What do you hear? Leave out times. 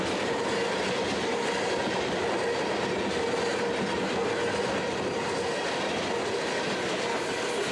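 Freight train of loaded tank cars rolling past close by: a steady clatter and rumble of steel wheels on rail, with occasional sharp clicks.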